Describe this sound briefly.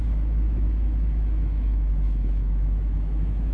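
Mazda MX-5 Miata's four-cylinder engine pulling at moderate revs, heard from the open cockpit with the top down over a heavy low rumble of road and wind.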